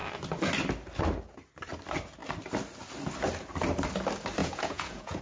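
Cardboard packaging and plastic-wrapped parts being handled and shifted about in a shipping carton: irregular scrapes, knocks and rustles, with a brief pause about one and a half seconds in.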